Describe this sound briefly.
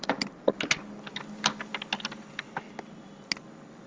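Typing on a computer keyboard.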